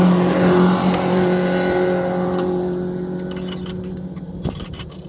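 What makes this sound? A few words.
vehicle engine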